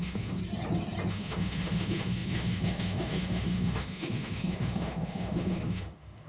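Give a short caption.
Chinese cleaver's steel blade being ground by hand on a wet whetstone: a steady wet scraping of repeated strokes.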